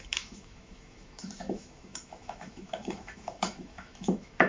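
Wooden spoon stirring thick chilli bite batter in a glass bowl, knocking against the bowl in short, irregular taps, a few louder ones near the end.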